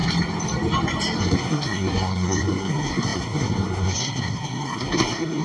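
Cabin sound of a New Flyer XN40 city bus under way: the rear-mounted Cummins Westport ISL G natural-gas engine gives a steady low drone, with short rattles and clicks from the body and fittings. The deepest part of the drone lessens about three and a half seconds in.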